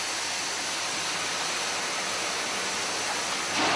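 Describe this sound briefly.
Loud steady hiss and rush from the Burmeister & Wain DM-884 WS eight-cylinder double-acting diesel engine as it is worked from its control stand.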